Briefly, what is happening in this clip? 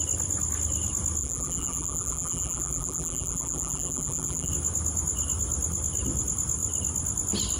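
Night-time crickets trilling, a high continuous trill with a fainter chirp repeating at an even pace, over a faint low hum.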